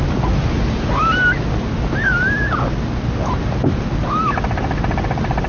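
Newborn kitten mewing faintly: about four short, high, squeaky cries that rise and fall in pitch. A single soft tap about three and a half seconds in.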